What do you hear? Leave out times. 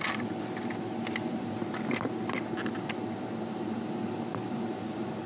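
Handling noise from a handheld camera or phone being moved about: about five sharp clicks and knocks.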